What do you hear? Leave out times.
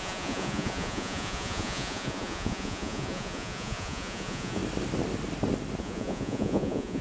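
Wind blowing across the microphone.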